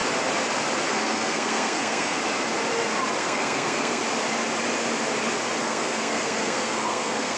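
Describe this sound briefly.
A station escalator running downward: a steady, even rushing noise with a faint hum, unchanging throughout.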